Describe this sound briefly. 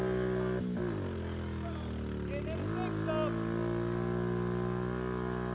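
Engine of a lifted Honda Fourtrax mud ATV running under load as it crawls through deep mud. The revs dip sharply and climb back several times, otherwise holding steady.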